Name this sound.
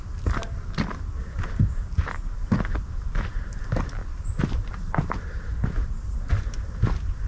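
footsteps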